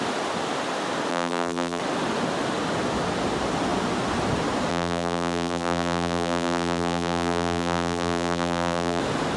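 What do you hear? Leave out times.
Rushing whitewater of a rocky mountain river: a steady wash of water pouring over and around boulders in shallow rapids.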